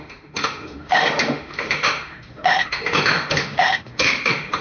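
Toy pizza slices and a plastic plate clattering and knocking on a children's plastic table as they are handled and shuffled, in short bursts of clicks about once or twice a second.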